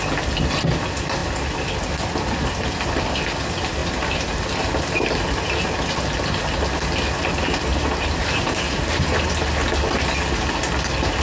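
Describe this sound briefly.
Pork ribs bubbling steadily in a stainless-steel saucepan on the stove. A few sharp knocks break in.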